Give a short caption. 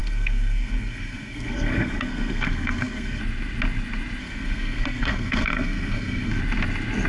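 Car interior noise while driving on wet city streets.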